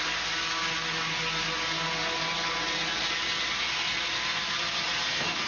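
Circular sawmill running, its blade cutting lengthwise through a log as the carriage feeds it, with the mill's power unit running steadily.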